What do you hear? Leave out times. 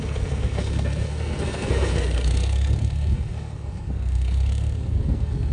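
1953 Farmall tractor's engine running steadily as it drags a grading implement over a dirt driveway, with wind rumbling on the microphone.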